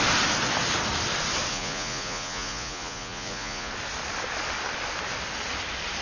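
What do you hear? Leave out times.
Ocean surf on the shore.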